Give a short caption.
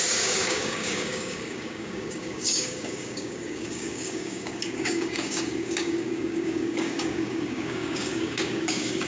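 Steady low hum of a busy buffet room, with sharp clinks of serving utensils against metal trays and plates.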